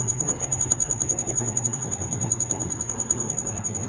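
Cricket chirping steadily in the background: a high, rapidly pulsing trill, about a dozen pulses a second.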